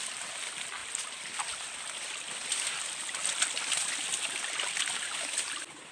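Footsteps and rustling as a person pushes along a path through bamboo and leafy undergrowth, with many short crackles over a steady rush of running water from an irrigation channel or creek. The level drops suddenly about five and a half seconds in.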